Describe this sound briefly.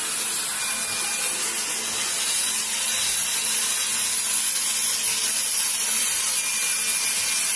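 5-axis waterjet cutter's high-pressure jet hissing steadily as it cuts through a sheet of glass.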